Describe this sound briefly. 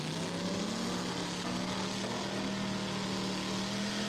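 Mud-bogging four-wheel-drive engines running hard at high revs while a vehicle churns through a mud pit. The engine note holds steady for a long stretch.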